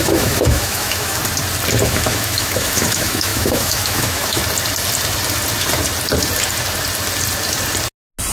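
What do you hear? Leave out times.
Cubed eggplant frying in plenty of hot oil in a pot.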